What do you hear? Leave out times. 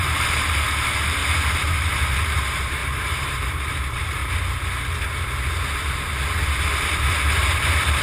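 Wind rushing over the microphone of a moving motorcycle, with the bike's engine running underneath.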